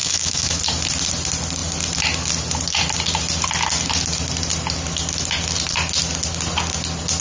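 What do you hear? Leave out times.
Whole seeds sizzling and popping in hot oil in a kadai as they are tempered.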